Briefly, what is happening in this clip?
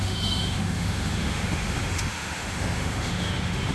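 Auto-rickshaw engine running, heard from inside the passenger cab while driving in traffic.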